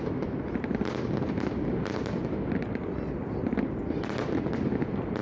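Fireworks going off: a rapid, irregular string of sharp bangs and crackles coming in clusters, over a continuous low rumble.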